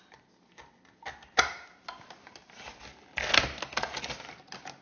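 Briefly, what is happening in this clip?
Celeriac being sliced on a mandoline slicer, pushed to and fro under its hand guard over the blade.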